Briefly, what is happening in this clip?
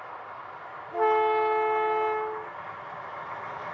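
Two ex-South Australian Railways 830-class ALCO diesel locomotives running light engine.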